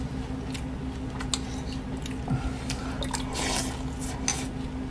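A person eating Raisin Bran with milk: wet chewing and slurping, with short clicks of a metal spoon against the bowl scattered throughout.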